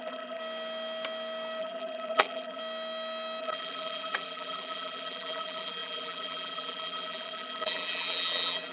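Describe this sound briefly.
Cordless drill driving screws into a plywood cabinet in several short bursts, its motor whirring up and down.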